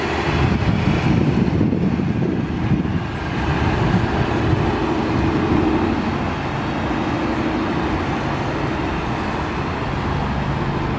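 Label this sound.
vehicle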